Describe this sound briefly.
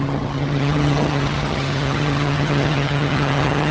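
Surf washing onto a sandy Mediterranean beach in repeated surges, with low wind rumble on the microphone.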